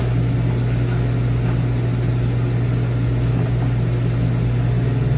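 A steady low hum with an even hiss underneath, unchanging throughout.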